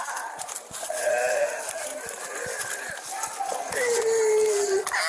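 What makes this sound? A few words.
woman crying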